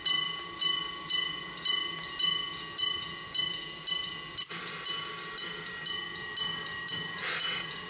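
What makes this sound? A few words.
steam locomotive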